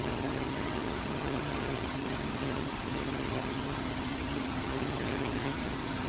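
Steady hum and hiss of kitchen machinery, such as ventilation fans, with a few constant tones and no change throughout.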